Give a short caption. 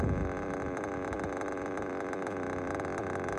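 HoBao Hyper 7 nitro RC buggy's small two-stroke glow engine running.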